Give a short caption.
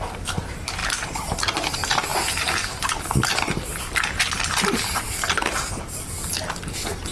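Small dog eating greedily from a stainless steel bowl: a dense, irregular run of chewing, crunching and smacking, with sharp clicks against the metal bowl.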